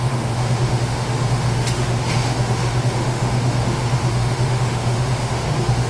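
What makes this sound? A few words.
machine hum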